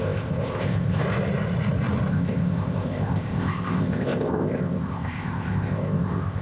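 Military fighter jet passing low overhead: loud, deep jet-engine noise with a hissing top that holds steady, then starts to fade away near the end.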